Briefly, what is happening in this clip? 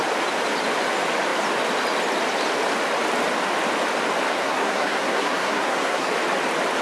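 A shallow river flowing steadily past stepping stones, an even rushing of water that does not change.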